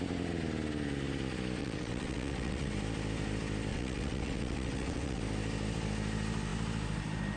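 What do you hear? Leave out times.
Suzuki Bandit 250's inline-four engine, with a black slip-on silencer, dropping from a blip of the throttle into a steady idle.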